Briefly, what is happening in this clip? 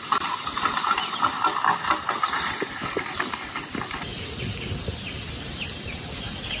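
A hand tool scraping and rasping on wood in runs of quick strokes, broken by short pauses.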